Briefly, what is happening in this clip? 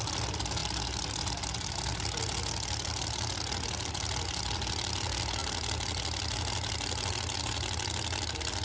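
Drag race car engines idling loudly at the starting line, a steady low rumble.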